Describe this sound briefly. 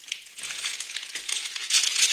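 Clear plastic zip bags full of small plastic building bricks crinkling and rustling as they are handled.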